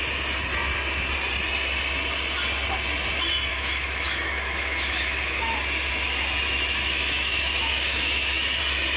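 Tree-trimming machine with a long boom-mounted saw running steadily: the carrier's engine and the spinning saw head. A whining tone wavers and rises through the second half, and there are a few short cracks about three to four seconds in.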